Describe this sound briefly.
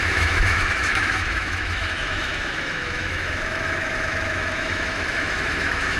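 A rental go-kart's engine running steadily, heard from a camera mounted on the kart, with a constant high drone and a pitch that wanders a little through the corners.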